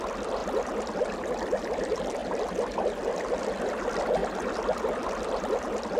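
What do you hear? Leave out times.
Fast-flowing river in flood: a steady rush and babble of water.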